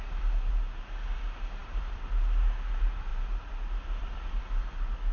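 Wind buffeting the microphone of a camera moving along the path, a low uneven rumble, over a steady rushing hiss of wheels rolling on pavement.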